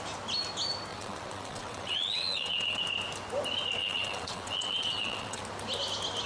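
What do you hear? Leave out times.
Birds singing.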